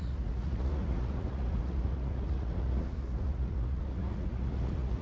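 Wind buffeting the microphone: a steady, heavy low rumble with a rushing hiss over it.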